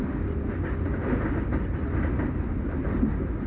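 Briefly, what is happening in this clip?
An R188 subway train running at speed, heard on board. There is a steady rumble of wheels on rail, and the traction motors whine, gliding up and down in pitch.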